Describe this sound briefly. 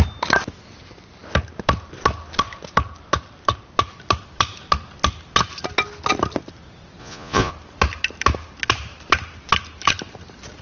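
Axe chopping into a green log, hewing it down to shape a wooden maul.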